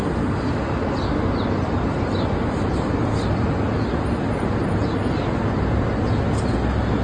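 Steady hum of city traffic, with brief high bird chirps scattered through it.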